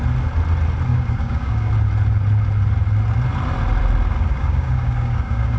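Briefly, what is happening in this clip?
Racing jet boat's engine heard from onboard, running at low throttle with a deep rumble.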